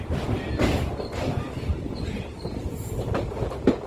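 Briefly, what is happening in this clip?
Indian Railways passenger coach running at speed, heard from its open doorway.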